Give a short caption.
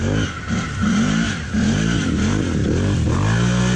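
ATV engine revving up and down over and over.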